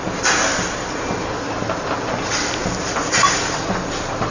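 Water sizzling on a hot griddle (tawa) as it is dabbed by hand over a bhakri flatbread cooking on it, hissing in spurts: about half a second in, then again around two and a half and three and a half seconds.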